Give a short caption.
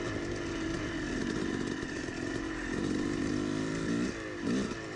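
Yamaha YZ250 two-stroke dirt bike being ridden.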